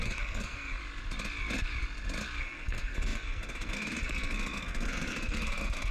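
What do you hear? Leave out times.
Dirt bike engine running and blipping at low speed as the bike is ridden slowly.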